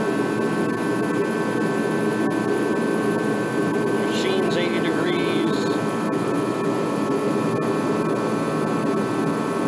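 Craftsman torpedo-style forced-air kerosene heater running at full burn: a loud, steady rush from its fan and burner, with a steady high whine over it.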